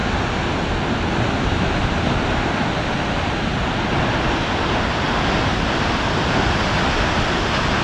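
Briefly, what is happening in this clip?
Kegon Falls pouring: a steady, even rush of falling water that does not change in level.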